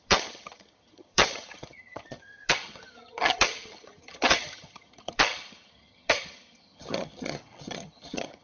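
A series of loud, sharp cracks, roughly one a second, then lighter, quicker clicks near the end.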